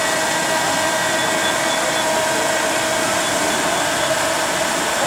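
Small electric fan of a model firefighting fan trailer running steadily while spraying water mist: an even whir with a thin steady whine.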